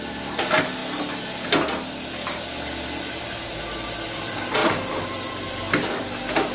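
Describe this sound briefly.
Kitchen clatter: scattered knocks and clinks of utensils and pans, a few of them ringing briefly, over a steady background hiss.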